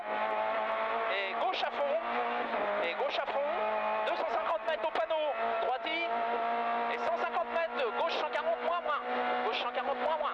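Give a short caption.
Renault Clio Ragnotti rally car's four-cylinder engine under hard acceleration, heard from inside the cabin. The revs climb and drop back at each gear change, with a couple of brief lifts off the throttle.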